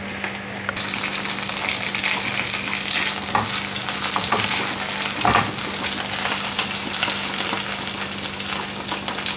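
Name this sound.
frying onions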